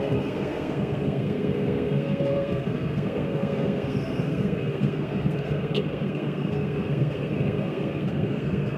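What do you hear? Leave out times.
Hydraulic excavator's diesel engine running steadily.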